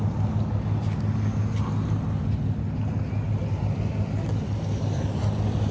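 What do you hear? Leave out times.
Steady low drone of a boat's motor out on the water, under wind and the wash of waves.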